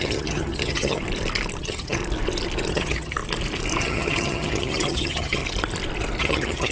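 Water pouring in a steady stream from a plastic measuring jug into a plastic bucket of casting plaster powder, the first stage of mixing the plaster.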